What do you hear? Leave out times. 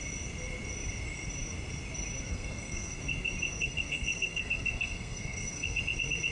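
Night-time jungle insects calling.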